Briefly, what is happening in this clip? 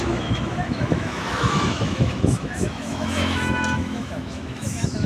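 Road traffic close by.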